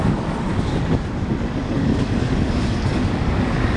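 CN freight train's covered hopper cars rolling across a railway overpass overhead, a steady loud rumble of steel wheels on the rails.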